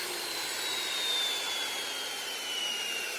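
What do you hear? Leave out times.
355 mm abrasive cut-off saw grinding through a large steel channel.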